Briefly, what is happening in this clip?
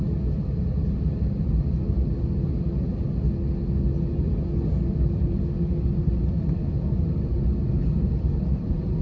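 Airbus A320 cabin noise while taxiing onto the runway: a steady low rumble from the engines at taxi power.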